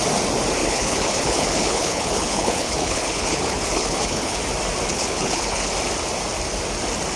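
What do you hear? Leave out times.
Small sea waves washing and breaking over a rocky shoreline, a steady rushing wash that eases slightly over time.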